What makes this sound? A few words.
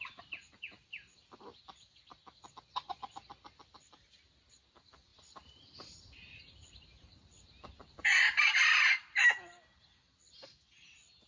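rooster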